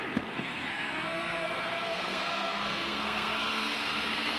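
A modified White pulling tractor's diesel engine running hard under full load as it drags the weight sled, with a faint high whine rising slowly through the pull.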